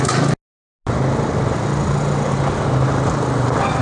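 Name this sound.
motorcycle engine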